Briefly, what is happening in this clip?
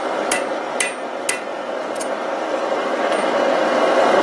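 Hand hammer striking a hot forged steel S hook on the anvil face with light metallic ringing.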